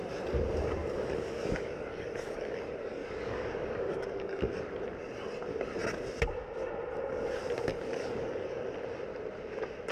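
Ice hockey play: skate blades scraping on the ice and sharp clacks of sticks and puck, the loudest about six and a half seconds in, over a steady hum.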